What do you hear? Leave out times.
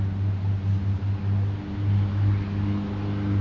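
An engine running steadily at low revs with an even, unchanging drone.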